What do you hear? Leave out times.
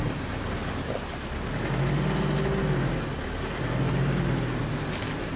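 Car engine under load.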